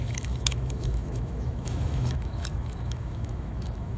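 Tube cutter being turned around the thin steel can of a cheap 18650 lithium-ion cell to cut off its bottom end: faint, scattered clicks and crunches of the cutter wheel working on the metal, over a low steady hum.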